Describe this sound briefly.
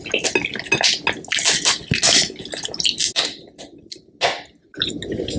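Close-miked chewing of a piece of sausage from a spicy seafood boil, with wet mouth smacks and clicks at irregular intervals.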